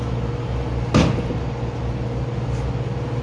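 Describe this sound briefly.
Masking tape being peeled off a painted 3D-printed plastic helmet: faint scattered crackles and clicks over a steady low hum.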